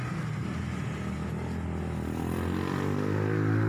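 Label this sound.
vehicle engine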